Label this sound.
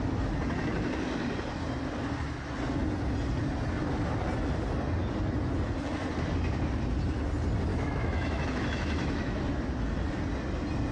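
freight train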